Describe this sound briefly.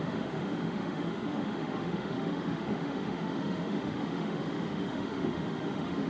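Steady low mechanical rumble of airport ramp machinery, unbroken throughout.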